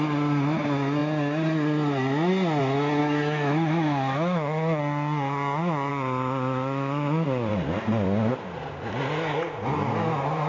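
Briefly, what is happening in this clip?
Dirt bike engine revving up and down over and over, the pitch climbing and falling with the throttle.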